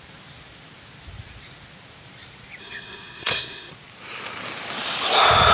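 A single sharp shot from a scoped air rifle about three seconds in, a missed shot at a perched dove. A longer, louder noise follows near the end.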